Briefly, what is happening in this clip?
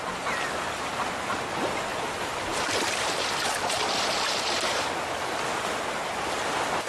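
Outdoor wetland ambience.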